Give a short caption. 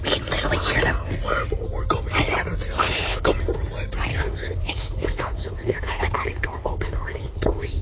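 People whispering in hushed voices, on and off throughout, over a steady low rumble.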